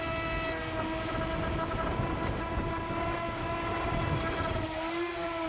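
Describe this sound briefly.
Electric motor of an AquaCraft MiniMono RC speed boat at speed.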